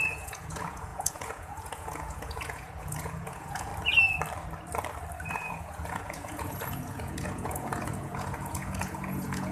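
Light rain falling steadily, with scattered drops ticking on leaves and gravel. A bird gives short high chirps right at the start and again about four seconds in, the loudest sounds here, with a fainter one soon after.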